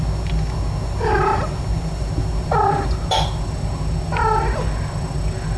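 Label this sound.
cat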